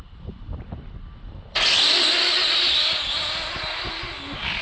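Electric RC drag car launching off the line: a sudden burst of motor whine and tyre noise on asphalt about two seconds in, fading as the car runs away down the strip. Wind buffets the microphone throughout.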